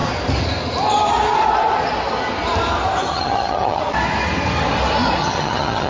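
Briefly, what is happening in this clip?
Indoor futsal play on a hard court: the ball thuds off feet and the floor now and then, while players' voices call out across an echoing gym hall.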